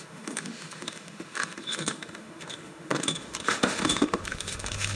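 Steel ARP cylinder-head studs clinking against each other as they are handled and rummaged in their box on the workbench. Scattered metallic clicks at first, then a dense run of clinks over the last two seconds or so.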